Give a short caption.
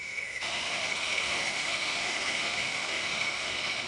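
Hand-cranked ice auger boring into lake ice.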